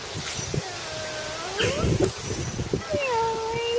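Goat bleating: two drawn-out calls, the first rising in pitch, the second dipping and then held steady for over a second. Some low rustling and knocking between them.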